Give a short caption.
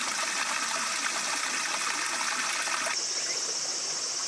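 Outdoor forest ambience dominated by a steady, high-pitched insect chorus.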